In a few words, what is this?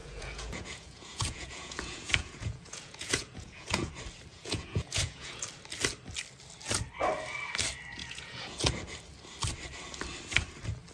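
food preparation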